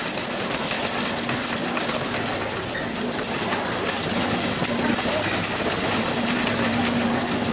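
Busy supermarket ambience: a wire shopping cart rattling steadily as it is pushed over a tiled floor, under indistinct chatter of shoppers and a faint steady hum.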